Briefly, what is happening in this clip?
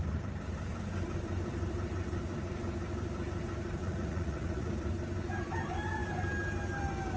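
Steady low rumbling background noise.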